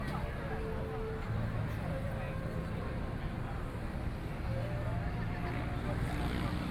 Walking through the small alleys, The crowd, A wide variety of clothing stores and eateries, Binaural recordings, Sony PCM D50 + Soundman OKM II